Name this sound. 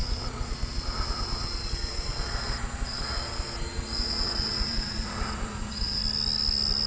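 model airplane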